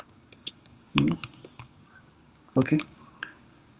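Several faint, scattered clicks of a computer mouse and keyboard, with a louder short sound about a second in and a spoken 'okay' near the end.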